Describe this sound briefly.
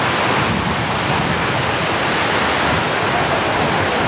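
Ocean surf breaking and washing in a steady rush of noise.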